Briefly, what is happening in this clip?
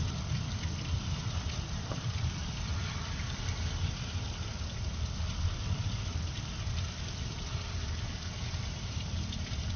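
Steady heavy rain pouring onto grass and bare soil, with a steady low rumble underneath.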